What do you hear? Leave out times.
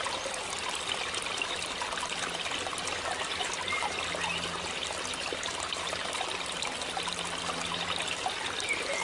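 Steady trickling, running-water noise that holds at one level without a break, with a faint low hum now and then.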